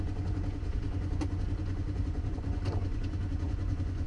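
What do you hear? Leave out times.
Off-road side-by-side's engine idling steadily while the vehicle sits still.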